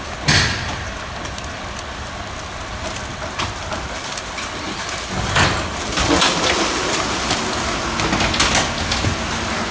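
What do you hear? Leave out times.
Mobile crane's diesel engine running under load while it hoists a wrecked large truck.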